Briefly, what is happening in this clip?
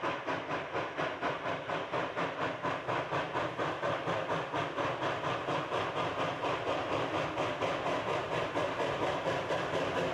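Double-headed steam locomotives R&N 425 and CNJ 113 approaching under steam.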